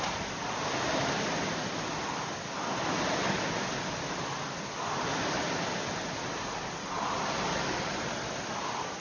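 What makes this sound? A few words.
rowing machine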